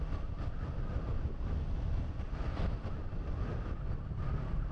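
Wind rushing and buffeting over the microphone, with a steady low rumble from a Honda Biz motorcycle riding along a street.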